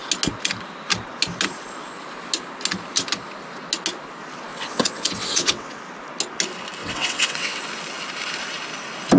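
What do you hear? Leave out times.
Steel hand tools clinking and clattering as they are picked through and handled, in irregular sharp clicks.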